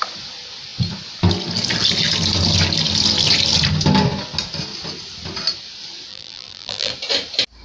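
A metal spoon stirring a thin white batter in an aluminium pot, sloshing and splashing for a couple of seconds, then a few sharp clinks of the spoon.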